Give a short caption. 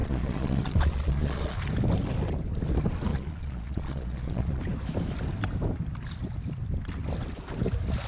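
Strong wind buffeting the microphone with a steady low rumble, over choppy lake water splashing around a canoe.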